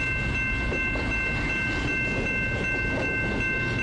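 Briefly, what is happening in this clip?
Double-stack intermodal train cars rolling past on the rails, with a steady high ringing over the rumble.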